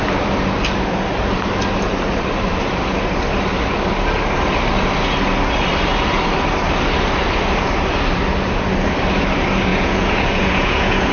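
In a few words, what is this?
heavy vehicle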